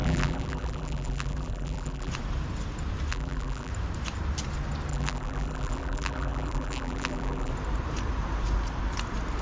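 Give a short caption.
Wind rumble on the camera microphone and road noise while riding, with scattered small clicks and rattles.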